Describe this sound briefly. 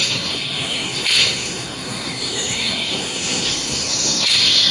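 Several birds calling and singing at once, overlapping high chirps and trills.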